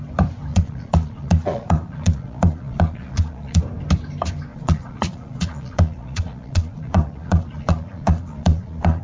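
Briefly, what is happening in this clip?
Wooden pestle pounding lemongrass paste in a heavy stone mortar.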